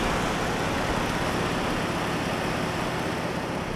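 Pickup truck engine idling steadily.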